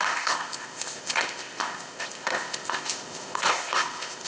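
A one-wall paddleball rally: about nine sharp knocks as solid paddles strike the ball and the ball smacks off the wall, mostly in close pairs about a second apart.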